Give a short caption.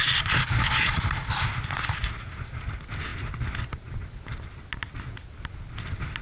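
Wind rumbling on a helmet-mounted action camera's microphone.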